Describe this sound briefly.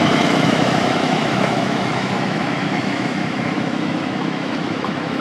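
A vehicle passing.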